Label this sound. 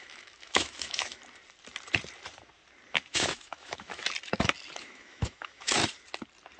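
footsteps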